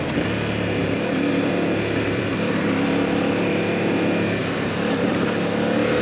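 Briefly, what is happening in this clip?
2022 Yamaha MT-07's parallel-twin engine with a full exhaust, heard from the rider's seat.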